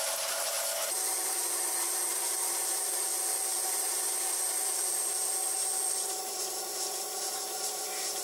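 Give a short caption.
Vintage Karger metal lathe taking a facing cut across a steel blank with a cheap carbide insert: a steady whine from the motor and gears under a harsh scraping cutting noise.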